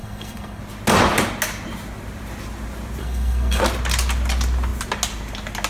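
A flipped plastic water bottle lands with one hard smack about half a second in, followed by a couple of small bounces. Later comes the low bumping and knocking of the bottle being picked up off the shelf and handled.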